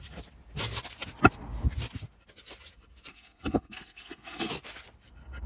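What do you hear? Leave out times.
Masking tape being peeled off the edges of a painted oak sign in several short, irregular ripping pulls, with tape rustling and a few sharp taps as the board is handled.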